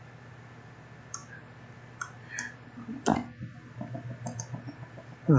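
A few scattered clicks of a computer mouse and keyboard, short and separate, the loudest about three seconds in.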